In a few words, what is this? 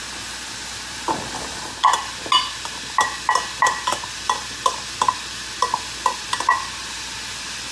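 tin can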